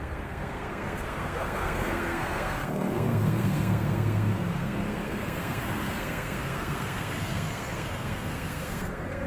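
Road traffic passing close by, with a motor scooter riding past; it is loudest about three to four seconds in.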